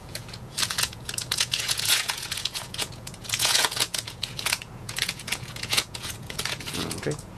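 Foil-lined wrapper of a Panini Donruss Optic trading-card pack crinkling and tearing as it is pulled open by hand, in quick irregular crackles, loudest about halfway through.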